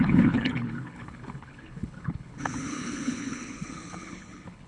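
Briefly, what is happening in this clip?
A scuba diver breathing through a regulator underwater.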